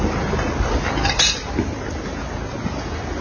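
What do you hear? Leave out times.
Small portable core drilling rig running steadily as it drills into rock.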